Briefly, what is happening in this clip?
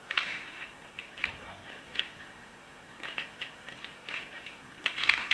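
Plastic Square-1 puzzle clicking as its layers are twisted and flipped in quick bursts of turns.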